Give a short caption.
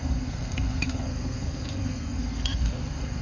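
Scattered light clinks and taps of spoons and dishes during a meal, over a steady chorus of insects and a low rumble.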